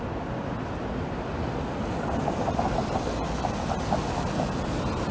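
Articulated TTC streetcar rolling slowly through a curved track junction on wet rails: a steady rumble and hiss with a few short squeaks from the wheels on the curve, most of them near the middle.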